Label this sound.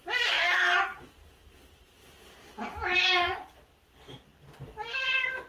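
cat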